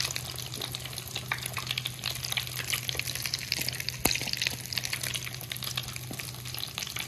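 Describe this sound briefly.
Egg-coated potato fries deep-frying in a karahi of hot, heavily foaming oil: a steady, dense crackling sizzle.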